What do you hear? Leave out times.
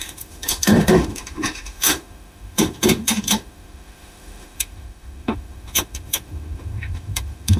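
Small steel sewing-machine parts clicking and tapping on a metal bed plate as a seam guide is set in place and its knurled thumb screw fitted.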